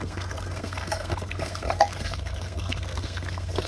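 Stray puppies eating wet canned dog food, a rapid patter of small wet chewing, smacking and lapping clicks, with one slightly sharper sound about two seconds in.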